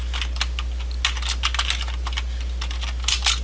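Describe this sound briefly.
Typing on a computer keyboard.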